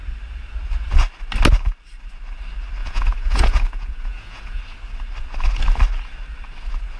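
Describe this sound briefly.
Parkour run heard through a head-mounted GoPro: irregular thuds and slaps of feet landing and hands striking the obstacles, several of them sharp and loud, over a constant low rumble of the camera's movement.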